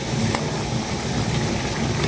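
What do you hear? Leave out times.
Mandazi dough pieces deep-frying in hot oil: a steady sizzling and bubbling, with a few brief clicks.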